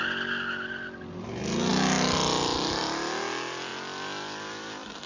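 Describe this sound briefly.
Cars accelerating away one after another.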